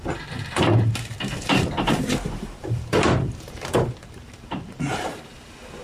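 Irregular metal knocks and scrapes as a new stem strip is handled against a Kazanka 5M4's metal hull while rivets are set into its holes, the loudest knocks about a second in and just after three seconds.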